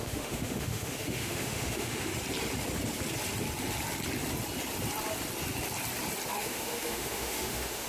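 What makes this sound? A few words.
rain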